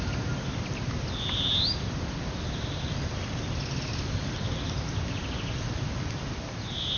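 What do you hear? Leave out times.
Small birds calling.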